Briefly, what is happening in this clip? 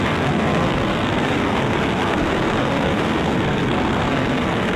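Steady rushing noise of wind and spinning propeller picked up by a camera riding on a flying radio-controlled Zivko Edge 540 model plane, with a faint low motor hum that comes and goes.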